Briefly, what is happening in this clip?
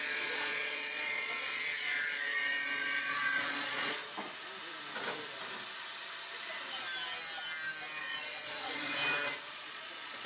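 Electric power tool with an abrasive disc cutting stainless steel tube, a loud hissing whine whose pitch sags and recovers as the disc is loaded.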